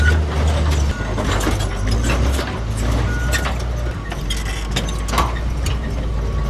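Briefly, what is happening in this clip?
Drilling rig running, a low engine rumble with metallic clicks and rattles as its auger bores into the ground.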